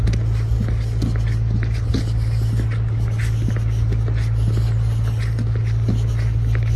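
Footsteps of someone walking on paving, about two steps a second, with scratchy rubbing over a steady low hum.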